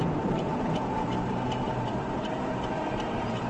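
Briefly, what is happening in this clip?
Steady road and engine noise inside a moving car.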